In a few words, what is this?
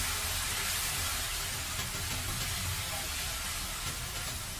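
sizzling pan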